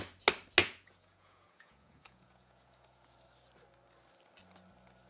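Hands slapping a 4.5 kg lump of porcelain clay into shape on the wheel head, about three slaps a second, stopping about a second in. A low steady hum follows, the potter's wheel motor running, with a short break near the end.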